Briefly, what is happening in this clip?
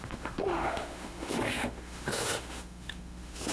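Paper towel wiped and rubbed across a plastic cutting mat in repeated rasping strokes, cleaning up drilling dust, with a few dull knocks on the bench.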